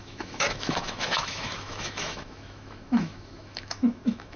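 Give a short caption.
A black plastic takeout tray is picked up and handled on a table.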